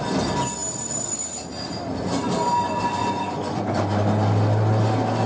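Vintage 1904 electric tramcar running on its rails, heard from on board the open-sided car: steady wheel-and-track rumble with thin high squeals from the wheels in the first half. A low steady hum comes in about three and a half seconds in.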